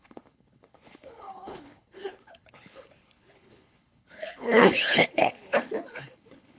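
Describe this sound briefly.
Men gagging on mouthfuls of offal burrito.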